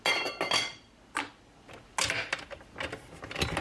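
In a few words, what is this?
ice cubes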